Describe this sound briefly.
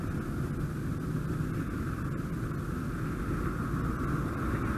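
Fire engine's diesel and pump running steadily.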